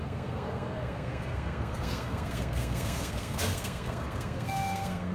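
Schindler glass traction elevator car riding up, a steady low hum of the car in motion, with a click about three and a half seconds in. Near the end a short single chime tone sounds as the car reaches the next floor.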